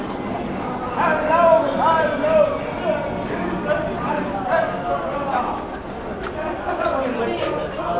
Tallinn, Estonia - EU Capital Of Culture 2011